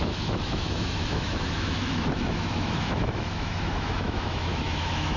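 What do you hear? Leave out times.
Steady wind rush on the microphone over a Motolux MTX 125 motorcycle engine running at cruising speed, with tyre noise on a wet road.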